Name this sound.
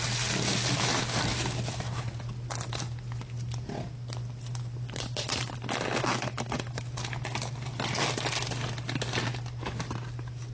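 plastic packaging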